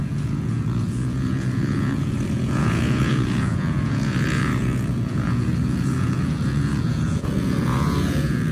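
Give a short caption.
A pack of small youth dirt bikes racing, several engines at once revving up and down through their gears in overlapping, rising and falling pitches.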